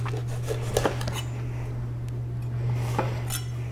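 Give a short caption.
Kitchen knife, a 240 mm kiritsuke gyuto, chopping quickly on a cutting board: many fast, irregular blade strikes and scrapes, over a steady low hum.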